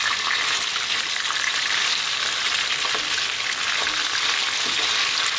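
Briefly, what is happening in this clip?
Flour-coated salmon pieces shallow-frying in hot oil in a frying pan, a steady sizzle.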